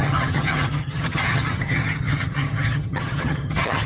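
Cardboard box flaps, a cardboard insert and plastic-bagged parts being handled inside a shipping box: a soft, steady rustle with a few faint knocks.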